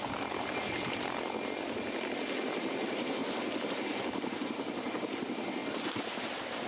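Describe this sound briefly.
Helicopter running close by at low hover, its main rotor giving a loud, rapid, even blade chop over the engine noise.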